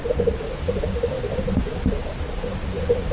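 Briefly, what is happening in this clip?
Muffled underwater noise picked up by a camera held under a pond's surface: a steady, wavering hum over a low rumble.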